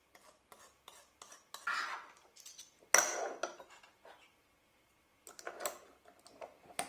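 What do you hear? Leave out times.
Kitchenware clinking.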